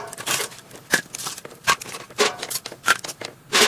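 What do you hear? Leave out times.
Sharp cracks and snaps of firewood as kindling is split and broken, many in quick succession.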